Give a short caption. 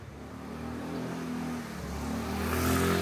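A motor vehicle passing close by.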